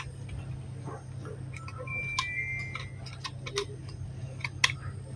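Scattered small clicks and taps of plastic and metal parts as the replacement LCD panel is handled and pressed into place on a Fujifilm X-M1 camera body, the loudest click near the end. A brief faint high-pitched two-note tone sounds about halfway, over a steady low hum.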